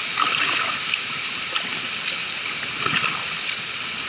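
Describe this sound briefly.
Kayak paddle strokes through floodwater: soft splashes and drips from the blades over a steady watery hiss.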